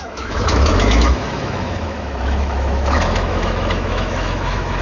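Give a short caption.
John Deere 4650 tractor's six-cylinder diesel engine starting on a newly fitted 12-volt battery.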